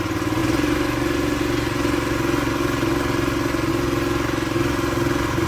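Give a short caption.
Small engine of a walk-behind mini power tiller running steadily under load as it ploughs the soil.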